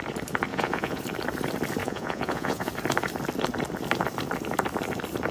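Pot of homemade tomato sauce boiling on the stove: a steady crackle of bubbles popping.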